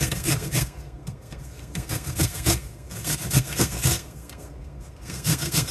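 An apple being grated by hand on a flat stainless-steel grater: quick repeated rasping strokes of the fruit across the metal, with a brief pause about four seconds in.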